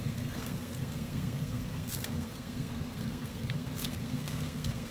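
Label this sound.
deep fryer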